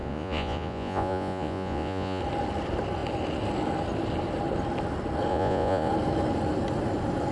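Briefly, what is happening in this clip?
Razor 750 W electric bike's motor whining while riding.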